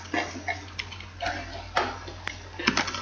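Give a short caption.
Computer mouse clicks and keyboard taps over a steady low electrical hum.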